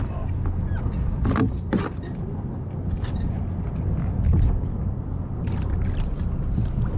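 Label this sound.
fish splashing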